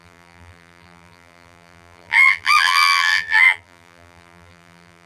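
A red junglefowl rooster crows once, about two seconds in: a short first note, a longer middle and a clipped final note, about a second and a half in all.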